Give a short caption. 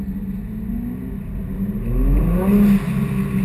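Sports car engine running under load.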